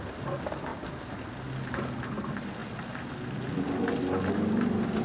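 Rain falling on a sailboat's cabin window and deck, a steady wash with scattered drop hits. A low, wavering moan sets in near the end.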